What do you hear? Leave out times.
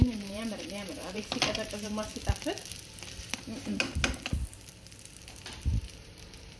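Flatbread dough sizzling in a hot nonstick frying pan, a steady hiss of frying. Several sharp taps from a plastic slotted spatula against the bread and pan.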